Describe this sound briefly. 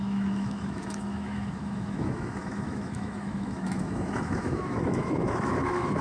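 John Deere 333E compact track loader's diesel engine running with an RSE backhoe attachment digging.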